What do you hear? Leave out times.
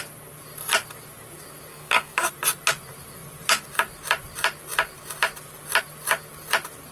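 Chef's knife chopping on a bamboo cutting board.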